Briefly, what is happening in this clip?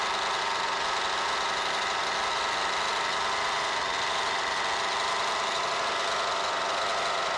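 Taplin Twin two-cylinder, water-cooled model diesel (compression-ignition) engine running steadily on a test stand, with a dense, even buzz.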